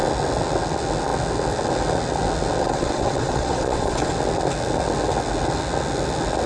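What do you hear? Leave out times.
Facial steamer running: water boiling inside it with a faint, steady bubbling hiss as steam comes out.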